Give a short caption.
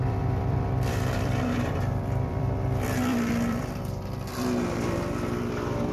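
Honda-powered GTM GTS 1300 petrol garden chipper/shredder running steadily. Repeated surges of shredding noise come as leafy branches are fed in, and during several of them the engine note dips briefly under the load.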